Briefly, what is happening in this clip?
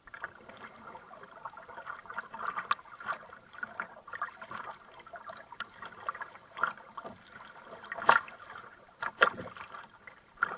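Double-bladed kayak paddle splashing into seawater on each stroke, with choppy water slapping around the kayak's hull: an irregular run of sharp splashes.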